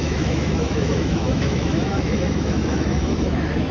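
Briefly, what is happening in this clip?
Mumbai suburban electric local train running, with a steady rumble of wheels on track.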